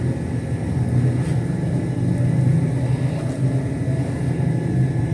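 A steady low background hum, with a few faint ticks.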